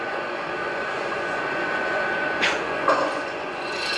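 Robot arm servo motors whirring with a thin steady whine, which stops about two and a half seconds in, followed by two sharp clicks, heard through a hall's loudspeakers with a steady background hum.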